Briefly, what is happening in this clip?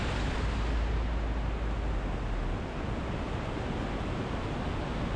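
Car driving in heavy rain: a steady rushing hiss of rain and wet-road tyre noise.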